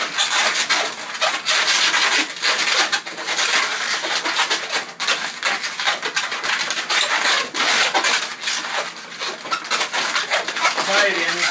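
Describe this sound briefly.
Latex 260 modelling balloons squeaking and rubbing against each other as they are twisted and woven by hand: a dense, irregular run of squeaks and creaks that never stops.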